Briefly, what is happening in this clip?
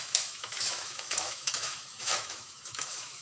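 Wooden spatula stirring crab pieces in thick red sauce in a non-stick frying pan.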